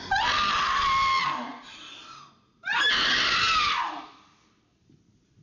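A woman screaming into a handheld microphone: two long, high-pitched screams of about a second and a half each, the second sliding down in pitch as it fades.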